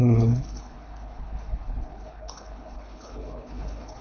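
Computer keyboard keystrokes, scattered clicks while a command is typed. A short hum from a man's voice just after the start is the loudest sound.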